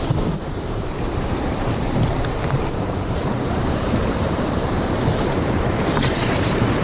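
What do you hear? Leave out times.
Wind buffeting the microphone: a loud, steady rushing rumble with no break.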